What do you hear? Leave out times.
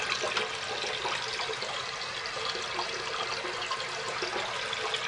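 Toilet tank refilling through an early-to-mid-1980s Fluidmaster 400A fill valve: a steady hiss of running water with light splashing into the tank.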